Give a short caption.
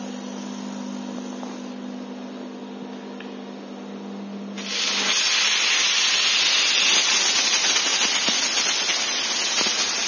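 Steam washer's spray gun blasting steam.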